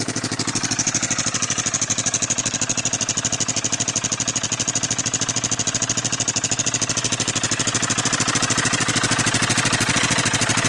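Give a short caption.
KTM 690 SM supermoto's single-cylinder four-stroke engine idling steadily.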